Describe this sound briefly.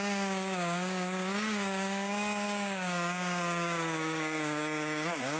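Stihl MS 462 two-stroke chainsaw running at high revs while cutting through a large log. The engine pitch dips and recovers several times as the chain works in the wood.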